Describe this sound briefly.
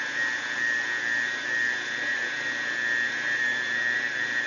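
Electric stand mixer running steadily with a constant high whine as it kneads bread dough in its bowl while the dough comes together.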